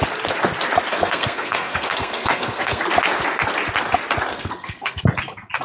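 Audience applauding: a run of scattered hand claps, fairly quiet, that thins out near the end.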